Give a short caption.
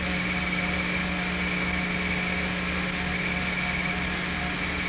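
Steady hum and hiss with a fast, even low pulsing underneath and no separate sound events: the background noise of an old camcorder recording.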